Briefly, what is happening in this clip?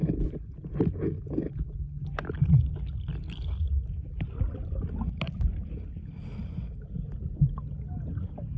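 Underwater audio from a camera held beneath the surface while snorkeling: a steady muffled low rumble of water moving around the camera, with frequent short clicks and knocks.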